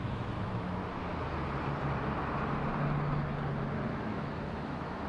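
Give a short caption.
Bugatti Chiron's quad-turbo W16 engine running at low speed in city traffic.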